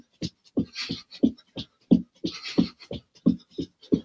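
Footfalls of a person running on the spot with high knees: a steady rhythm of soft thuds, about three a second.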